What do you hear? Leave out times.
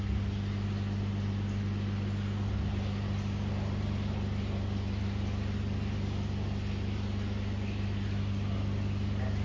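Steady electric hum of koi-tank pumps and aeration equipment over a constant hiss of moving water.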